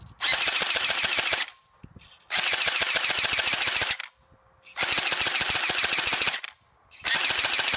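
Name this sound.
airsoft gun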